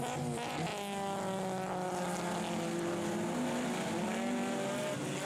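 Several autocross race cars' engines revving hard on the start line, then accelerating away together about half a second in, with their engine notes climbing and falling against one another.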